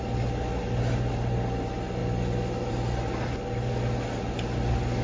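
Boat's engine running steadily: a low drone that swells and eases every second or so, with a faint steady hum above it.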